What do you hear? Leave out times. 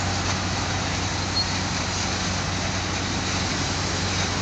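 Truck-mounted spray-injection pothole-patching machine running with a steady low engine hum and the continuous loud hiss of its hand-held spray lance jetting into the pothole. Short horn beeps from passing traffic sound repeatedly over it.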